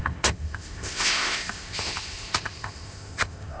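Kenworth semi-truck's diesel idling with a steady low hum while the parking brake knobs are pulled: a loud hiss of air about a second in, lasting about a second, as the spring brakes set. A few sharp clicks come before and after it.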